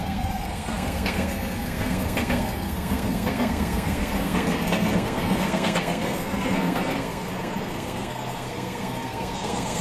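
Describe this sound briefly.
Athens Metro Line 2 train running between stations, heard from inside the carriage: a steady low rumble of wheels on track.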